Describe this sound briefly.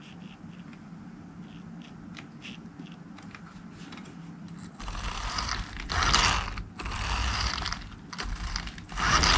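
WLtoys 12428 RC car driven in repeated short bursts of throttle by a drill motor fitted in place of its own: motor and gear drivetrain whirring with a thin high whine.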